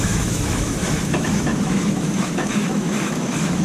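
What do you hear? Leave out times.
Aerosol duck-fat cooking spray hissing in repeated short bursts onto a chicken on a grill grate, over a steady low hum.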